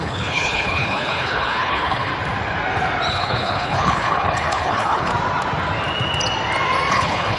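Indoor volleyball rally: the ball being struck, sneakers squeaking on the hardwood court, and players calling out, in a reverberant gym.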